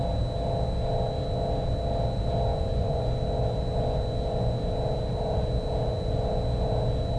묵호 등대 밑에 under the Mukho lighthouse
묵호 등대 밑에_under the Mukho lighthouse...idyll sinister...
강원도, 대한민국